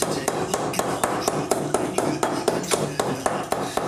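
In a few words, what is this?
hammer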